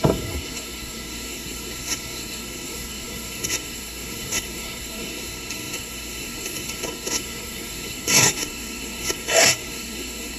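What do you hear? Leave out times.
SBox-clone ghost box sweeping the radio band, heard through a DAS-ANC noise filter and a small speaker.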